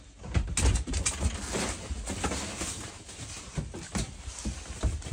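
Irregular thumps, knocks and rustling of movement in a cramped room, with low bumps of handling on the microphone; the loudest thump comes about a second in.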